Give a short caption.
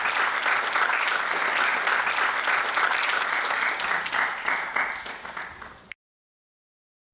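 Audience applauding steadily after the talk ends.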